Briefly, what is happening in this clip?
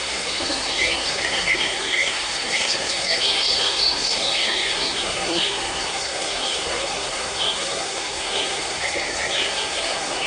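Small birds chirping and singing, many short high calls scattered throughout, over a steady faint background hiss of open-air ambience.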